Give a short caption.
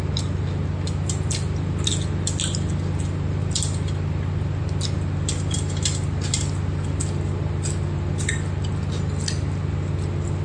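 Close-up mouth sounds of someone eating beef biryani by hand: wet chewing, with many quick mouth clicks and lip smacks, over a steady low hum that is louder than the eating.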